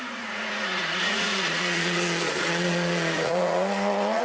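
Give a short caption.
Rally car engine at high revs, its pitch rising and falling as it changes gear and takes a bend.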